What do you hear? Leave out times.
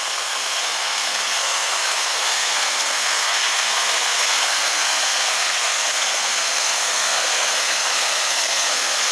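Steady rushing of running water, growing steadily louder as it is approached.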